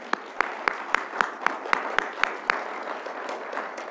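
Audience applauding, with one pair of hands clapping close and loud at about four claps a second for the first two and a half seconds. The applause tapers off near the end.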